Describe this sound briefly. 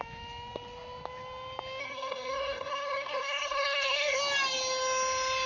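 Nitro two-stroke engine of a Traxxas Revo 3.3 RC monster truck whining at high revs on a speed run. The pitch climbs a little.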